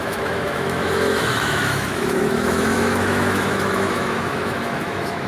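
Street traffic: a motor vehicle's engine running close by, its pitch shifting as it passes, over steady road noise.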